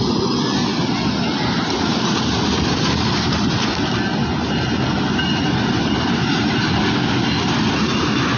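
Diesel-hauled passenger train running past, a steady rumble of the locomotive and coach wheels on the rails.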